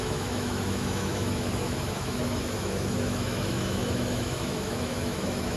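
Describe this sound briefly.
Steady hum and airy hiss of an Alstom Metropolis C830 metro train standing at the platform with its doors open, its air-conditioning and onboard equipment running; a low hum comes and goes over the even noise.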